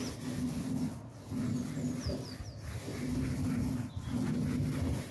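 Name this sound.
paint roller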